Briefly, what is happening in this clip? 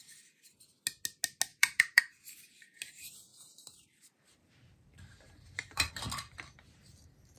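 Plastic toy food handled on a plastic cutting board: scattered clicks and knocks of hard plastic pieces, with short ripping sounds as the hook-and-loop fastened halves are pulled apart.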